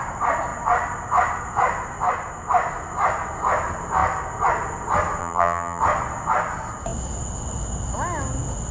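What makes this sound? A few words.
dog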